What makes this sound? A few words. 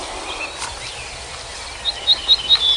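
birds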